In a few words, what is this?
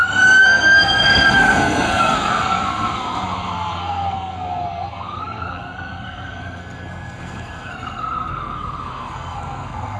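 ambulance siren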